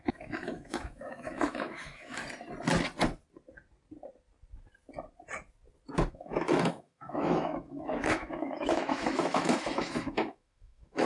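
Cardboard figure box and clear plastic blister tray being handled and unpacked: a string of knocks, taps and rustles, with a busier spell of rustling and scraping from about six and a half to ten and a half seconds in.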